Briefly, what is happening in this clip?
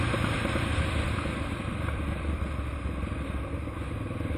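Motorcycle engine running at a steady cruising pitch as the bike rides along a dirt road.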